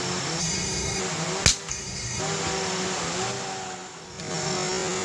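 A single sharp shot from a scoped air rifle about one and a half seconds in, over a steady background hum of forest insects.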